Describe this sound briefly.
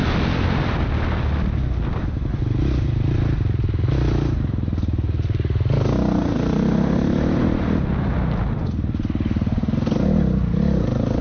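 Dirt bike engine revving up and down as the rider works the throttle along a tight trail.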